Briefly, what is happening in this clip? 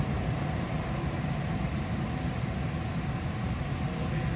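Steady low hum and rumble of an O-Train light-rail car (Alstom Citadis Spirit) standing at a station with its doors open, heard from inside the car, with a faint steady tone held throughout.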